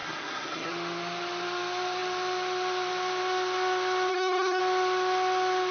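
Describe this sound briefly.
Arcbt single-serve personal blender running on a thick avocado shake.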